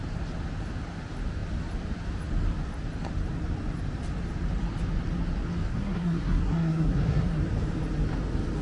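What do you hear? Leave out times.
Steady road-traffic rumble.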